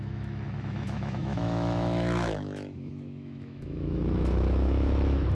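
Royal Enfield Interceptor 650's parallel-twin engine and exhaust on the move, throttle eased: the note wavers, steps up about one and a half seconds in, then falls away sharply and goes quieter. It picks up again about three and a half seconds in and runs loud and rising as the bike accelerates.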